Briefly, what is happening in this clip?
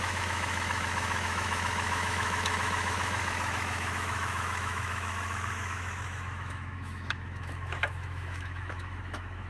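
2003 Chevrolet Trailblazer's 4.2-litre inline-six idling steadily with its serpentine belt cut off, a little throaty because its rear exhaust has been ripped off.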